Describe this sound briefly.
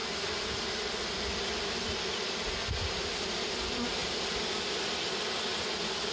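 Steady buzzing hum of a large mass of honeybees, the rest of a shaken-down swarm crowding on a tray and walking into the hive entrance after their queen.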